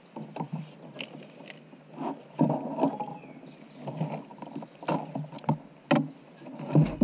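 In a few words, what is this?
kayak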